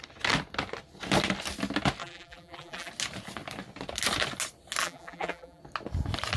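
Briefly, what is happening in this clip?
Paper packaging wrap being torn and crumpled off a plastic toy case, in irregular bursts.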